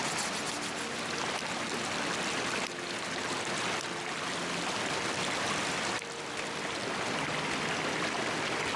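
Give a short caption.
Steady rushing of a shallow river over rocks.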